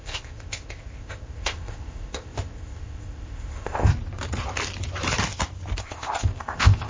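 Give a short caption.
Camera packaging handled by hand.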